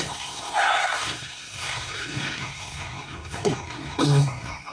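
Vegetables sizzling faintly in a hot steel kadai as a metal spatula stirs them, with a domestic animal calling once about a second in and a louder short sound near the end.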